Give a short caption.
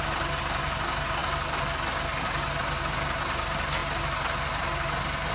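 Massey Ferguson 390 tractor's four-cylinder diesel engine running steadily and evenly at low speed while the tractor moves a heavy five-furrow plough that it only just manages.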